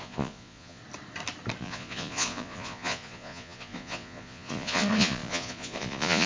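Foil blind-bag wrapper crinkling and tearing as it is pulled open by hand, in short scattered crackles.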